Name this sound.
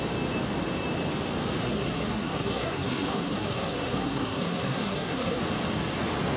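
ambient roar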